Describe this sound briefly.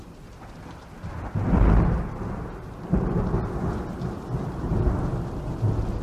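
Steady rain with rolling thunder.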